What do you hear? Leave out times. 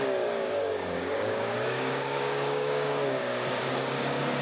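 A 4x4's engine revving up and down as it pushes through deep mud and water, with a steady rush of splashing spray.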